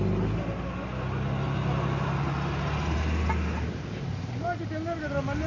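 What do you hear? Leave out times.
Road traffic: a heavy lorry's engine runs close by.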